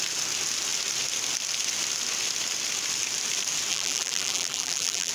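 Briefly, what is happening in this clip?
Heavy rain pouring down steadily onto a yard, an even hiss of rain hitting the ground without let-up.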